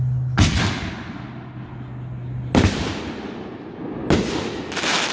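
Fireworks going off: three sharp booms about two seconds apart, each trailing off in an echo, the second one doubled, followed by a short noisy crackling burst near the end.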